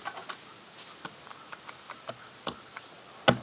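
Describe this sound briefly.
A crow pecking at and picking up peanuts on a wooden platform feeder: irregular faint taps and clicks of beak on nuts and boards.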